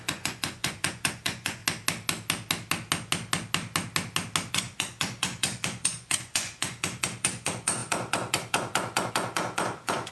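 Small hammer tapping rapidly and evenly on a steel AR-15 low-profile gas block, about five light strikes a second, seating the gas tube in the block. The tapping stops shortly before the end.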